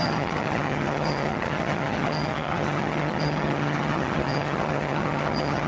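Automatic car wash running, its tall rotating brushes scrubbing a car: a steady, loud wash of machine and brush noise, with a short high tick repeating about once a second.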